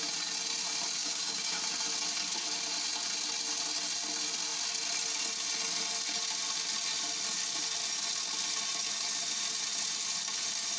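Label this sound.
feed grinder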